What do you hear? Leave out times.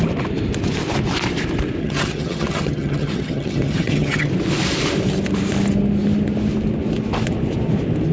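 Handling noises: rustling and scraping with scattered sharp clicks and knocks as camping gear is moved about.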